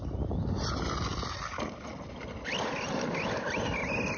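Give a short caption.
Arrma Kraton 6S electric RC truck driving over loose gravel: the motor whine rises and falls as it revs, over the crunch of the tyres.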